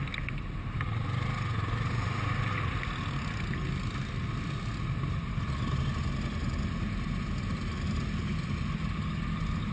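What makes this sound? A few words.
motorcycle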